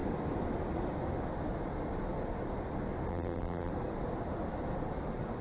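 Steady cabin ventilation noise inside a parked Boeing 777-200: an even rushing of air with a steady high hiss on top.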